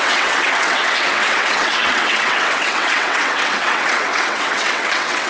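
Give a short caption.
A church congregation applauding.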